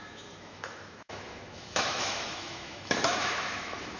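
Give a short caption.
Badminton rackets striking a shuttlecock in a rally.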